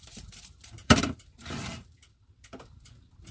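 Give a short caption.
Knocks and bumps against a small wooden boat as a fisherman works his handline.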